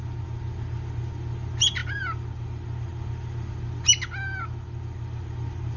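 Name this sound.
cockatiel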